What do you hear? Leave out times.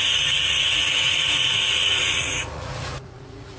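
Gas torch hissing steadily.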